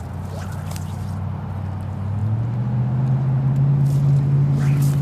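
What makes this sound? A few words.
engine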